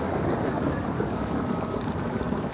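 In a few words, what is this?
thunderstorm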